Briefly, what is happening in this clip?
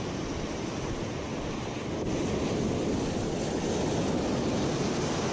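Ocean surf breaking and washing over the shallows in a steady, loud wash, with wind rumbling on the microphone.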